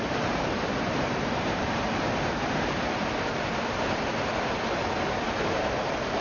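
Steady rushing noise of airflow and turboprop engines heard inside the KC-130J's cargo hold as the rear cargo door opens in flight.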